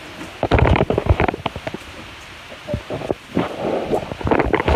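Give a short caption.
Phone microphone handling noise: rubbing, scraping and small knocks as the phone is moved about.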